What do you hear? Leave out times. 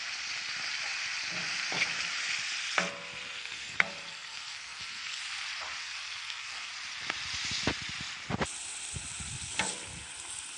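Diced meat sizzling in its juices on an iron sac griddle, a steady frying hiss throughout.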